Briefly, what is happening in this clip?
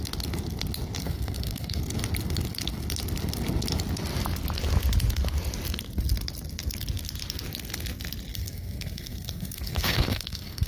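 Fire crackling as a pile of sneakers burns: a dense, irregular run of sharp pops and clicks over a low rumble.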